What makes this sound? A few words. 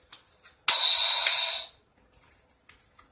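handling noise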